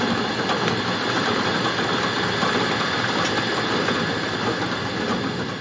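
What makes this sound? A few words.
motor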